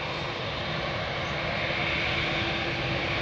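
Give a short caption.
Boeing 787-8 jet airliner's turbofan engines running at low thrust while it lines up, a steady hum slowly growing louder.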